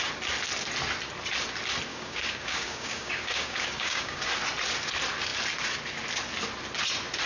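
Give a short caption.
Rubber-gloved hands rubbing red pepper seasoning paste into salted napa cabbage leaves in stainless steel bowls.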